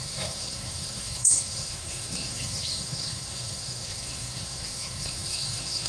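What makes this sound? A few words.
insects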